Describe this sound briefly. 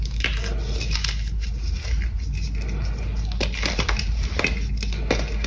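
A dried, moulded block of Comet cleanser powder being squeezed and crumbled by hand, with a dense, irregular crunching and crackling as it breaks into chunks and powder falls into the sink.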